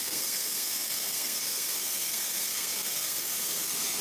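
Grinder grinding metal, a steady loud hissing rasp.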